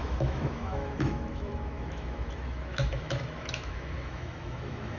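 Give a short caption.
Pens, markers and pencils picked up from a desk: scattered light clicks and clacks of plastic against the tabletop.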